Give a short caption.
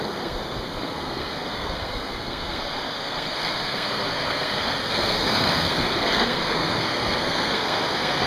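Ocean surf breaking and washing in, a steady rushing that swells and eases.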